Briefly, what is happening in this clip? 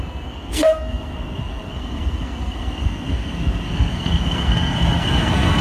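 British Rail Class 40 and Class 37 diesel locomotives passing: engine noise and wheels on the rails build to a peak and begin to fade, over a steady high whistle typical of the Class 40's turbochargers.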